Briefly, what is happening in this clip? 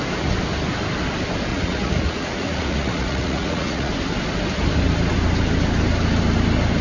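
Steady rain falling on dense leafy trees.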